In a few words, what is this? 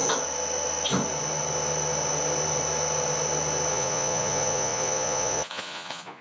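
hydraulic pump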